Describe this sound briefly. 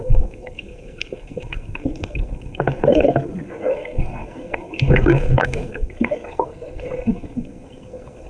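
Muffled underwater sound through an action camera's waterproof case held below the surface: low gurgling and rumbling.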